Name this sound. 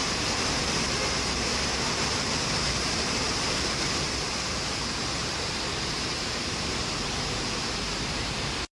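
rain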